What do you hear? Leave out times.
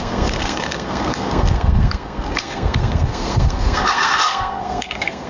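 Metallic clicks, clinks and handling knocks as a 36-grit flap disc is fitted and locked onto an angle grinder that is not running.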